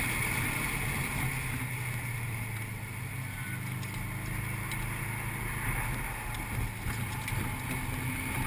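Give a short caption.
Audi RS4's 4.2-litre V8 heard from inside the cabin while lapping a track. It runs steadily.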